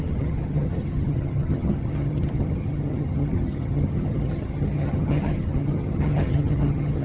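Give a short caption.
Steady rumble of a moving passenger train heard from inside a coach, with faint clicks scattered through it.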